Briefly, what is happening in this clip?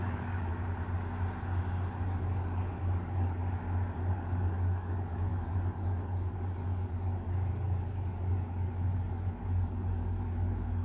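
A pickup truck driving past close by.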